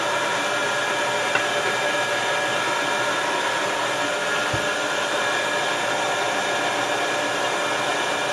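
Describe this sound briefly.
Electric meat grinder with a sausage-stuffing tube running steadily, its motor whirring without a break as sausage meat is pushed through into the casing.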